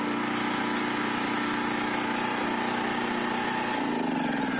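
Westinghouse iGen1200 inverter generator's small single-cylinder four-stroke engine running steadily. About four seconds in, its pitch starts to fall as the engine is shut off and winds down.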